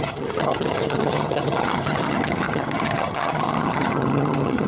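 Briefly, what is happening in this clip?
Irregular knocks and clatter over a steady noisy background.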